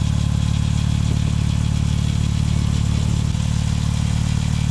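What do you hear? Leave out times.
2008 Porsche 997 Turbo Cabriolet's twin-turbo flat-six through a Fabspeed Maxflo muffler and HJS sport catalytic converters.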